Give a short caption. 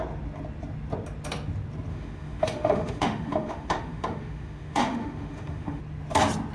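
Irregular clicks and knocks of plastic against sheet metal as a replacement Whirlpool dryer door switch is handled and pressed into its mounting hole in the cabinet's front panel, some coming in quick clusters. A low steady hum runs underneath.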